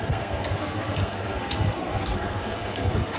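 Close-up chewing of chicken feet in curry: wet mouth clicks and lip smacks at an irregular pace, about one or two a second, over low chewing thumps.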